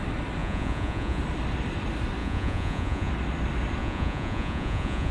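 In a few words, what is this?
outdoor ambience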